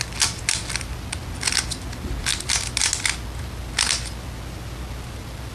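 Stickerless plastic 3x3 speedcube being turned by hand: a run of quick, sharp plastic clicks as its layers are turned, in small groups, stopping about four seconds in.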